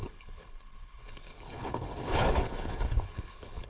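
Wind buffeting the microphone in a steady low rumble, with a stronger gust a little past halfway.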